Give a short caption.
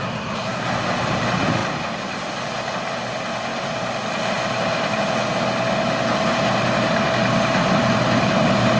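Case IH 2388 Axial-Flow combine harvesting canola: its engine and threshing machinery run steadily under load with constant whining tones, growing louder as it draws nearer.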